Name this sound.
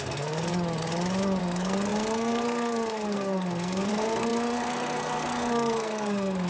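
small engine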